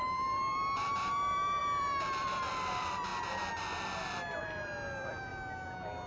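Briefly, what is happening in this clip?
Fire engine sirens wailing, several at once at different pitches, each slowly rising and falling.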